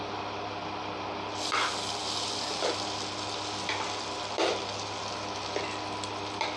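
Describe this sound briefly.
A metal spoon scraping and tapping against the container and the pan rim as soaked poha is spooned into the pan.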